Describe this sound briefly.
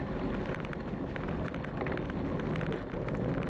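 Trek Elite 8.6 mountain bike ridden along a leaf-strewn dirt trail, heard from a handlebar-mounted GoPro: wind rushing over the microphone and tyres rolling over leaves and dirt, with frequent rattles and knocks from the bike over bumps.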